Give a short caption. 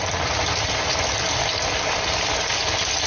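Flour-battered chicken breast deep-frying in hot oil in a wok: a steady sizzle full of fine crackles.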